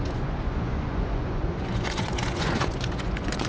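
Plastic bag of dry cat food crinkling as it is handled, a rapid run of crackles starting about halfway through, over a steady low rumble.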